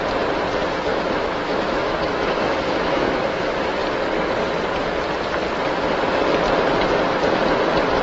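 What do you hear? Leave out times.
Steady rain falling, an even patter.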